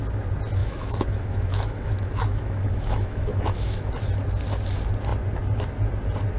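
Close-up chewing of crisp salad leaves: irregular wet crunches and mouth clicks, a few a second, over a low steady hum.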